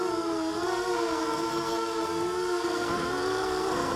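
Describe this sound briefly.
Blackout Mini H quadcopter's brushless motors and 5-inch propellers whining in flight, a steady multi-tone drone.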